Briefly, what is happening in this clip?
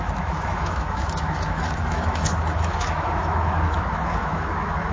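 A dwarf hamster's claws pattering and scratching on the floor and ramp of a homemade maze as it scurries through.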